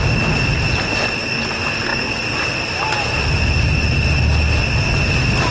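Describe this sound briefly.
Steady high-pitched drone of insects in the forest, with a few faint snaps and rustles of leaves and twigs as macaques move through the undergrowth.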